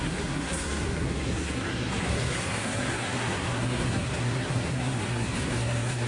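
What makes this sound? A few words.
freight train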